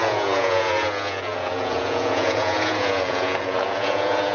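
Racing motorcycle engines going past on the circuit, each engine note sliding down in pitch as the bikes pass and draw away. A second drop in pitch comes about three seconds in, and a steadier engine note carries on after it.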